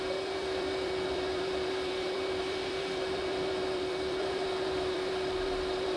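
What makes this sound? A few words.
vacuum cleaner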